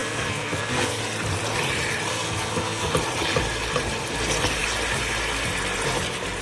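Beef shank pieces sizzling and bubbling in oil in a pot as the last of the cooking water boils off, with a wooden spatula stirring them; one sharp click near the end.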